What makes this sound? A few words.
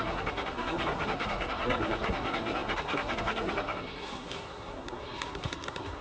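dog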